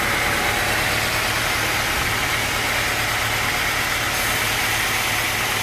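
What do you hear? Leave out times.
Sawmill machinery running steadily: a constant engine-like hum with a steady higher whine over it, unchanging throughout.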